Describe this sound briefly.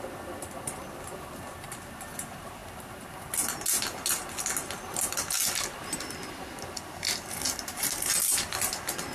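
Metal keys clinking against one another and against a stainless steel wire-rope key ring as they are handled and threaded onto it.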